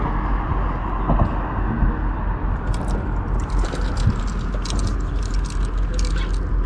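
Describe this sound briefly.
Steady low outdoor rumble on the microphone.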